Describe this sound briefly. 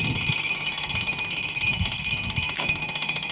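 Bicycle rear-hub freewheel ticking rapidly and evenly as the bike coasts, over a low uneven rumble of wind or road.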